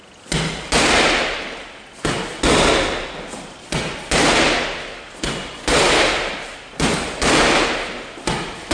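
Gloved punches landing on a Ringside heavy bag in pairs, a jab followed by a harder left hook, repeated six times at a steady pace of about one pair every second and a half. Each thud echoes in the gym.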